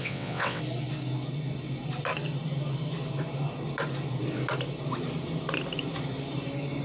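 Cooking oil poured in a thin stream into a nonstick pan: a soft liquid trickle with about seven sharp ticks scattered through it, over a steady low hum.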